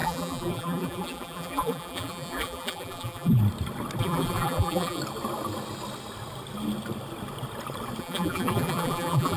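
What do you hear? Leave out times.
Scuba divers' regulator exhalations heard underwater.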